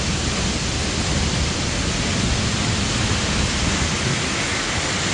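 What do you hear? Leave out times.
Waterfall heard from right behind the falling curtain of water: a loud, steady rush of water.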